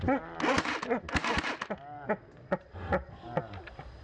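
Men crying out and shouting in short, pitched yelps that rise and fall, with scattered sharp clicks between them. The loudest shouting comes in the first two seconds. These are pained cries from men just hit by airsoft BBs fired at over 350 fps.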